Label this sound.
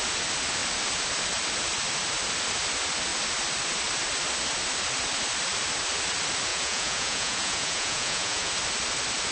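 static hiss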